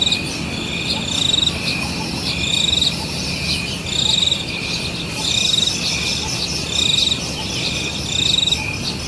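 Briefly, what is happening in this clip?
Outdoor nature ambience.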